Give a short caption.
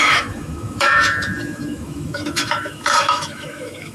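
A metal spoon knocking and scraping against a stainless steel pot while scooping out thick sauce: about seven clinks.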